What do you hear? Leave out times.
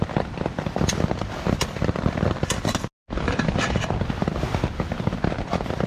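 Rain pattering on a tarp overhead as a dense, irregular ticking, with a few louder clinks of metal cookware as a Trangia kettle is nested into a cooking pot.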